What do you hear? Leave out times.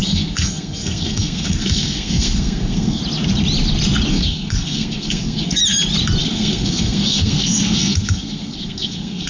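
Birds chirping in short, scattered calls, with frequent light taps as doves and brown-eared bulbuls peck seed from metal feeder dishes, over a steady low rumble.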